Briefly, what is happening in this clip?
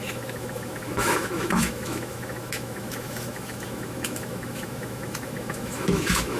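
A few small clicks and knocks of a Zippo lighter's metal case and insert being handled.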